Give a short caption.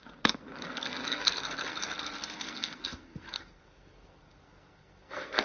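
A cat playing with a plush toy mouse on a wooden floor: scattered soft taps and rustles.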